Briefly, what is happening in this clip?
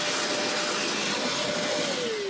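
Worx 20V cordless wet and dry vac running in blower mode, blowing debris out of a door threshold groove: a steady motor whine over loud rushing air.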